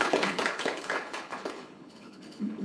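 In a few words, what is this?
applause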